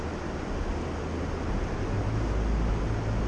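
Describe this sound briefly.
Steady rush of a fast freestone river running over rocks.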